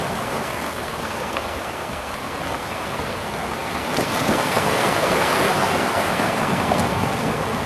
溪口, 淡水區, New Taipei City - sound of the waves
Sound of the waves, coastal
Zoom H2n MS+XY
New Taipei City, Tamsui District, 21 November 2016, 16:28